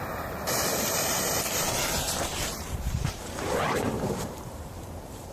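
A firecracker fuse being lit with a jet torch lighter and fizzing as it burns down, a hissing that comes in twice, with a few light clicks in between.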